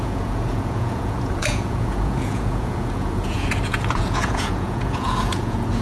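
Glossy pages of a large artbook being handled and turned: a sharp paper snap a little under two seconds in, then light crackling and clicking as a page is turned over, over a steady low hum.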